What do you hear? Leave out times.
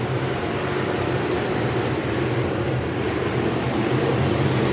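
A pack of Thunder Bomber stock cars racing, their engines running hard.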